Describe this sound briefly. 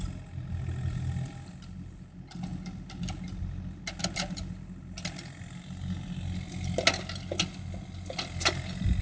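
Mini excavator's diesel engine running steadily while the machine swings and works its arm, with scattered sharp knocks and rattles throughout.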